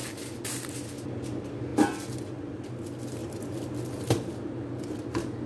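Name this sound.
pot lid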